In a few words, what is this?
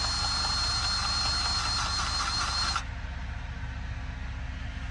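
grease gun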